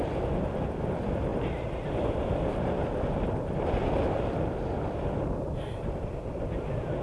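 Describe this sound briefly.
Airflow rushing over the microphone of a camera on a tandem paraglider in flight.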